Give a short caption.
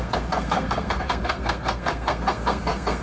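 Heavy construction machinery running: a low engine drone with a fast, even knocking and a hiss of air over it.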